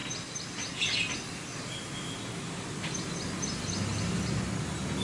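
Birds chirping in short quick runs of high notes, over a low rumble that grows louder through the second half.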